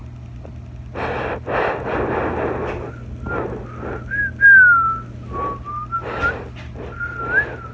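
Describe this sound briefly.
A person whistling a wandering, unsteady tune, broken by stretches of breathy rushing noise, over a low steady hum.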